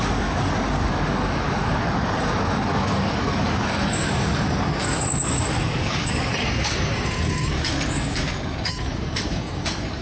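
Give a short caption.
City street traffic noise.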